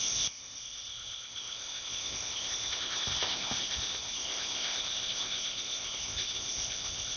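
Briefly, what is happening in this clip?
A night chorus of crickets and other insects, several steady, pulsing high trills layered together.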